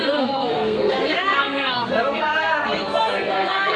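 Several people talking at once, their voices overlapping into chatter.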